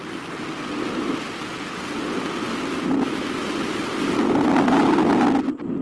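Wind rushing over the microphone of a camera on a hang glider in flight: a steady, rumbling rush that swells and eases, dropping away sharply near the end.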